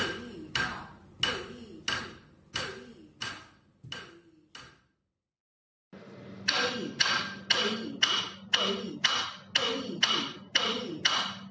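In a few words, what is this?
rhythm strikes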